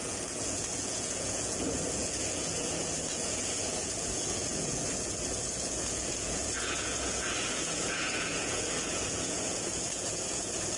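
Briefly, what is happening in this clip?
Wire-feed arc welding overhead on a steel butt joint: the arc gives a steady hissing crackle.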